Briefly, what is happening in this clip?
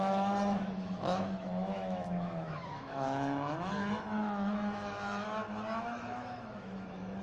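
Rally car engine approaching at speed and passing close by, revving up and dropping back repeatedly through gear changes.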